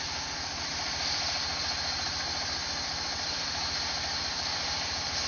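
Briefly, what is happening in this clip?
A sawmill's vertical band saw running steadily, its blade cutting lengthwise through mahogany logs with a hiss that swells and eases as the wood is pushed through, over a constant low drone from the machine's drive. A few short, sharp knocks stand out.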